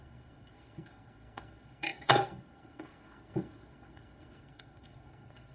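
Handling noises of paper crafting: a handful of short clicks and taps as small card pieces and a metal-tipped piercing tool are handled on a cutting mat, the loudest about two seconds in.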